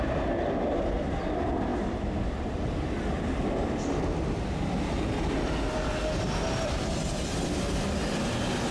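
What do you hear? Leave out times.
A Lion Air Boeing 737's twin jet engines at takeoff thrust: a loud, steady roar through the takeoff roll and climb-out.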